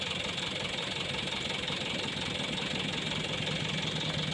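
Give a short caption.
Loaded dump truck's diesel engine idling steadily.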